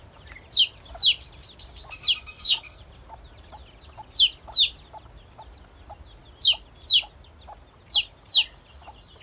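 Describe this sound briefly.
Domestic chicks peeping.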